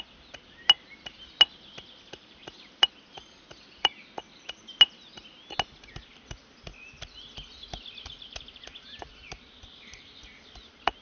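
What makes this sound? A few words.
chopping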